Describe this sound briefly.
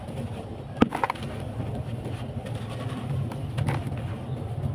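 Dry, dusty sand-and-cement mud lumps being crumbled by hand over a basin of powder and grit: a few sharp cracks as lumps break.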